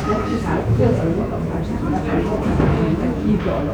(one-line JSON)
{"title": "Déjeuner Anglais, Snape, 6-4-22", "date": "2022-04-06 12:34:00", "description": "Typically polite english clientelle at lunch overlooking the River Alde and its reed beds. The mics are on the floor. Most of the people are on the left and the kitchen door is on the right.\nMixPre 6 II with 2 Sennheiser MKH 8020s", "latitude": "52.16", "longitude": "1.50", "altitude": "3", "timezone": "Europe/London"}